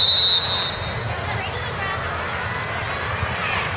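Referee's whistle blown once, a single steady shrill blast of under a second at the start, signalling play, over crowd chatter.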